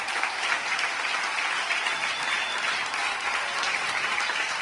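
Large stadium crowd applauding steadily, a dense even clatter of many hands.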